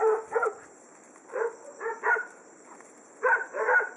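A dog barking in quick runs of short barks, about three a second, three runs in all.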